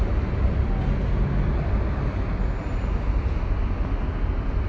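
Steady road traffic noise on a busy city street, with cars and a city bus driving past.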